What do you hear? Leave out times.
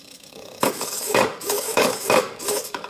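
Homemade wooden useless machine working: its small electric gear motor whirs in repeated stop-start spurts as the arm pushes the lid open and knocks the toggle switch back off. Sharp clicks and wooden knocks come from the switch and the lid.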